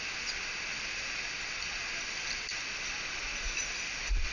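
Steady rushing hiss of a small stream, with a single sharp click partway through and a low thump near the end.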